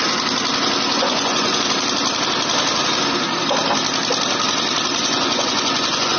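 A steady, fast-repeating mechanical whirr, like a small machine running, with a few faint clicks from the plastic tail-light housing being handled.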